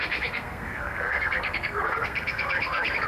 Jardins de la Ligne, Rue Jacqueline Auriol, Toulouse, France - Frog Montaudran
Frog and road
captation zoom h4n